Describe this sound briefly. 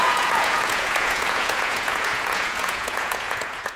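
Audience applauding, a dense patter of many hands clapping.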